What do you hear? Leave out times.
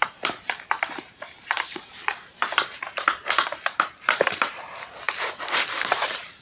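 Bubble wrap and packaging crinkling and rustling as hands handle it in a cardboard box.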